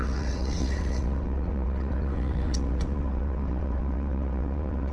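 Steady low background hum, with two faint clicks a little over halfway through.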